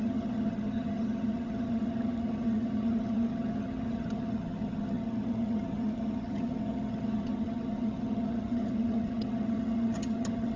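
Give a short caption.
Steady electric hum of a hot air rework station's blower at the bench.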